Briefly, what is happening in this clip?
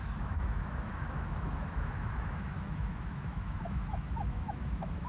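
A cloth wiping a car windshield, rubbing on the glass.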